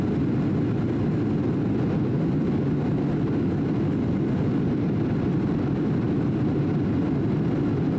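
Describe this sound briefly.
Steady in-cabin noise of a Boeing 737-700 in flight: the CFM56 engines and rushing airflow as heard from a window seat, a deep, even rumble that does not change.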